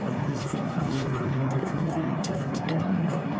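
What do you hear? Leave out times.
Small irregular clicks and squeaks from a wooden outdoor armchair being put together by hand, over a steady low hum.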